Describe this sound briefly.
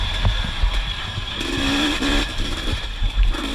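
KTM 250 XC TPI two-stroke dirt bike engine revving hard in short bursts, the pitch climbing and dropping back over and over as the throttle is worked through rough terrain. Sharp knocks come now and then, heard close through an on-board GoPro.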